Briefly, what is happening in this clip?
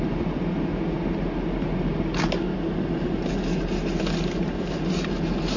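Steady low hum inside a parked, running car's cabin.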